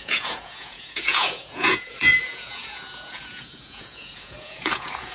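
Long metal spatula scraping and knocking against a metal kadai while stirring thick carrot halwa as the added sugar melts in. There are a few irregular scrapes, and one sharp clink a little past one and a half seconds in rings briefly.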